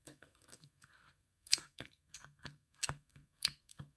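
Sbabam Ice Dream slime mixed with confetti squelching and popping in a bowl as a toy doll is pressed and walked through it: an irregular string of small sharp clicks, a few louder than the rest in the second half.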